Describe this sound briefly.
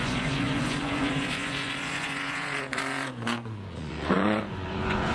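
Autocross race cars' engines running hard on a dirt track, their pitch rising and falling as they rev up and shift.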